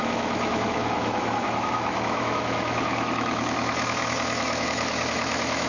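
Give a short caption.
Grey Fergie (Ferguson TE20) tractor engine idling steadily, running again after five years standing.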